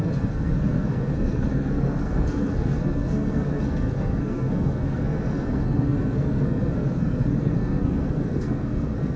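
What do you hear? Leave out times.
Bombardier Variotram low-floor tram running along its line, heard from inside the passenger cabin: a steady low rumble of wheels on rails.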